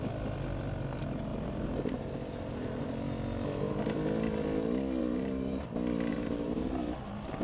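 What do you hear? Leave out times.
Dirt bike engine running under a rider on a wooded trail.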